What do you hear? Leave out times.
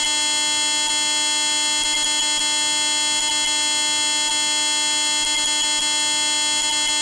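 A loud, steady 15,000 Hz sine-wave test tone: a single very high-pitched whistle held unchanged throughout.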